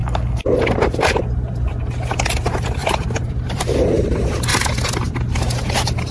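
A puppy working a plastic nose-work puzzle feeder. Its nose, paws and teeth push the sliding pieces and work at the edges, making irregular clicks, knocks and scrapes, with a sharp plastic clack about a second in.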